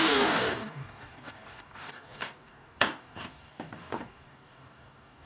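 DeWalt compact router winding down after a dado cut, its pitch falling until it stops about a second in. Then a few light wooden knocks and rubs as the routed panel is handled and lifted from the jig.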